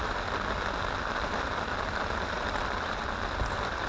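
Light rain falling steadily on an umbrella canopy and tarp, an even hiss with individual drops ticking now and then.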